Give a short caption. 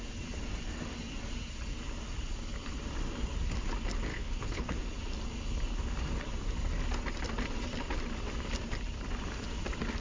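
Mountain bike riding noise on a rough dirt trail: a steady rumble of wind on the microphone and tyres on the ground, with frequent rattles and knocks from the bike over bumps.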